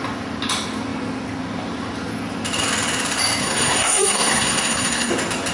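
Rear wheel with an e-bike hub motor spun by hand, whirring freely with faint ticking; it starts about two and a half seconds in, is loudest a second later, then eases off. A small click about half a second in.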